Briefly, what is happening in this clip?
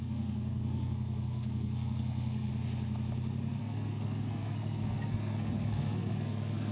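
Engine of a full-track swamp buggy running as it drives closer through the marsh.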